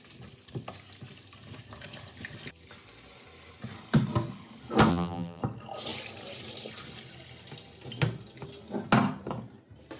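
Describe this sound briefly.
Kitchen tap running into a stainless steel sink as goat meat is rinsed in a pot, the water splashing over the meat. About seven sharp knocks and clatters come through the running water as the pot and meat are handled.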